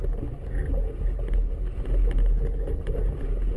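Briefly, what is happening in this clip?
Choppy harbor water slapping and sloshing against a small boat's hull, over a steady low rumble of wind.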